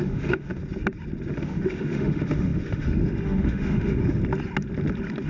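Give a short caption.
Off-road vehicle engine running as it drives along a rough dirt track, with wind buffeting the microphone and scattered knocks from bumps in the trail.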